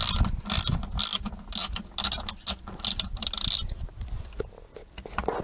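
Ratcheting driver with a T20 Torx bit clicking in short bursts, about two a second, as a Torx bolt on the back of the steering wheel is slowly undone; the clicking stops about three and a half seconds in.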